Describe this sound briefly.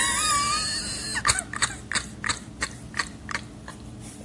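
A woman laughing hard without words: a high, wavering, wheezy squeal.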